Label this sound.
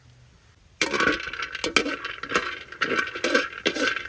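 nuts in pot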